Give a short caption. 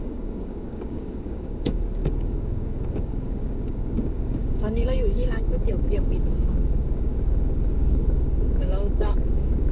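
Car cabin noise while driving: a steady low rumble of engine and tyres heard from inside the car.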